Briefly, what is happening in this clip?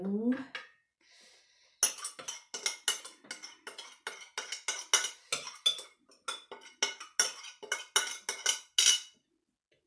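A metal spoon scraping and clinking against a glass mixing bowl and a metal tray as salad is scooped out.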